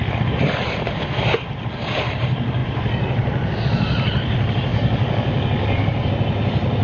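A small engine running steadily, a low drone with a fast even pulse that holds level throughout.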